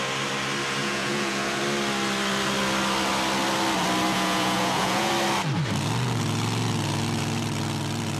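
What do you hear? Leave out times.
Supercharged engine of a super modified four-wheel-drive pulling truck at full throttle under load as it drags the sled, its pitch climbing over the run.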